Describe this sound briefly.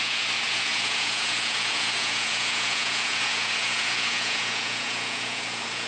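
HO scale model freight train, a Life-Like Chessie GP38 diesel with its cars, running on layout track: a steady whirring hiss of motor and wheels that swells and fades as the train comes nearer and goes away.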